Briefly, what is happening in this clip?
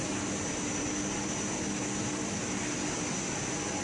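EPE foam laminating machine running steadily: an even mechanical whir with a constant high whine and a low hum.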